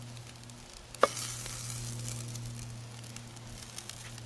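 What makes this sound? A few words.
grill sizzle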